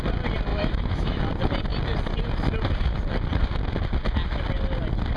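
Wind buffeting the microphone and the rush of a banana boat ride being towed at speed: a loud, steady, deep rushing noise with no letup.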